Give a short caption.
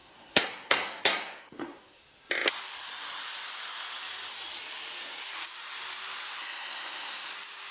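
Bench belt sander grinding a metal piece.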